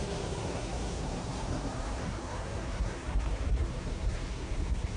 Zhiben, Taiwan - Seaside
Sound of the waves, Sandy beach, Seaside, Zoom H6 M/S
17 January 2014, 13:52